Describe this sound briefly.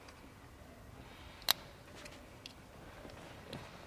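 Small plastic electrical connector clicking as it is handled and unplugged: the Golf GTE's high-voltage safety-loop connector being opened.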